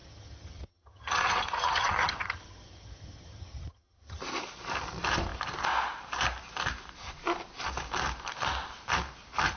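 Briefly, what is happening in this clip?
A chef's knife chopping pecans on a wooden cutting board.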